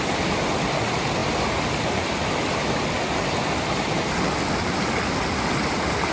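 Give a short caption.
Mountain stream water rushing over rocks as a steady noise.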